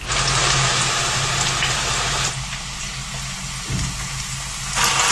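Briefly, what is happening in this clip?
Wild mushrooms frying in a pan: a steady crackling sizzle over a low steady hum.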